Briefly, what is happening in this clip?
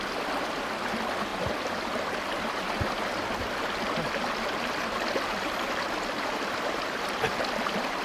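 A stream babbling and gurgling steadily.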